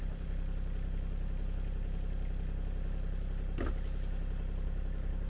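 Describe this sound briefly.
Mini excavator's diesel engine idling steadily.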